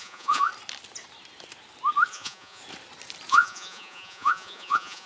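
Short, rising whistle-like animal calls, in pairs about half a second and two seconds in, a single one a little later, then three quicker ones near the end, over faint high chirping and light clicks.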